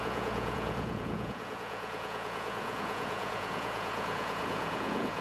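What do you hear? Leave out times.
A 1991 Capacity yard mule's engine running steadily, its note shifting a few times.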